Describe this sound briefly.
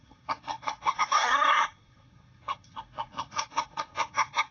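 Chicken cackling.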